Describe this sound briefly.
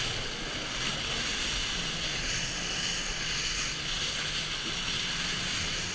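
Steady rush of a flyboard's water jets and wind on the microphone, with a low hum from the jet ski engine that pumps water up its hose.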